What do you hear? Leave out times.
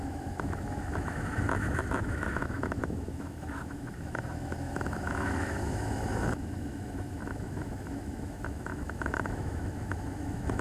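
Motorcycle on the move, heard from the rider's camera: a steady engine drone mixed with wind and road noise.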